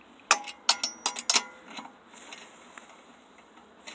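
Metal clicks and clinks of a four-way lug wrench on the wheel's lug nuts as the loosened nuts are spun off, a quick run of sharp clicks in the first second and a half, then only faint handling noise.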